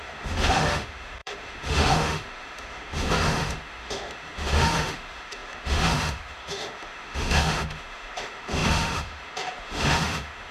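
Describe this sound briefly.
Round chainsaw file in a filing guide rasping across the cutters of a Stihl saw chain, sharpening them at a 30-degree angle.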